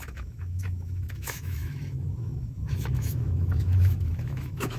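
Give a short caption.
Hands handling an Apple iPad Air box and its paper inserts: scattered light taps, clicks and paper rustles over a low rumble.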